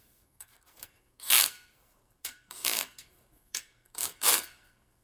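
Cordless drill/driver running screws into the steel rails of a battery rack in a series of short bursts, about six over the last four seconds, with its clutch set so the screws are not over-tightened.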